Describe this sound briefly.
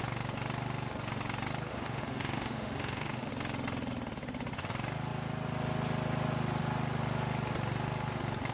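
Briggs & Stratton 14.5 HP OHV single-cylinder engine on a Craftsman LT1000 lawn tractor running steadily at a fast idle.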